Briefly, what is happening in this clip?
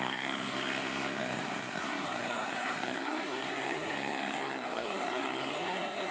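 Paramotor engine and propeller running hard, the engine note rising and falling again and again as the throttle changes.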